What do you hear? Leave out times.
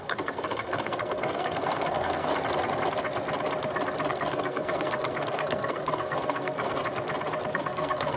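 Janome MC9000 computerized sewing machine stitching a decorative stitch: a rapid, even clatter of the needle mechanism and motor.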